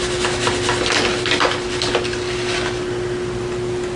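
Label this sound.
paper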